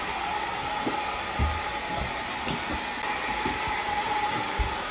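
Steady whir of an electric fan-driven appliance, such as a hair dryer or ventilation fan, with a faint high whine running through it. A few soft thumps, about five, sound underneath.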